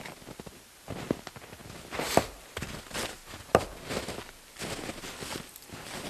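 Footsteps crunching in snow, uneven, with a couple of sharper knocks about two and three and a half seconds in.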